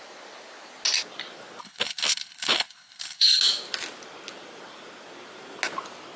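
A few sharp clicks and knocks of wooden chopsticks, a small ceramic dish and a plastic food container handled on a countertop. The loudest is a quick double knock about three and a half seconds in.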